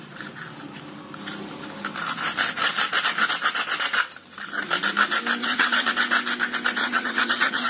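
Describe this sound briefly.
Sandpaper scrubbed rapidly back and forth over a painted cement wall, rasping as it wears the paint off. It goes in spells broken by three short pauses.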